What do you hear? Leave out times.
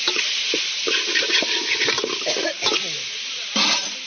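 Small onions and tomatoes sizzling as they fry in an aluminium pot.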